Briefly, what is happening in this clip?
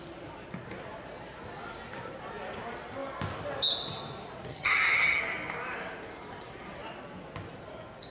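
A basketball being dribbled on a hardwood gym floor, with short sneaker squeaks and a murmur of voices echoing in a large hall.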